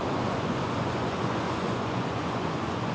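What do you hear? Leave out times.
Heavy ocean surf breaking and washing over a rock shelf.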